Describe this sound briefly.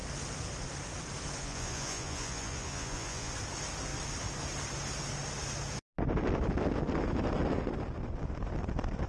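A boat's engine running at speed, a steady low hum under the rush of water past the hull and wind on the microphone.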